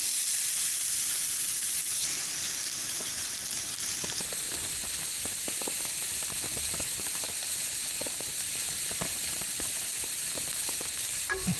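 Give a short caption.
Meat sizzling as it cooks, a steady hiss that swells and fades.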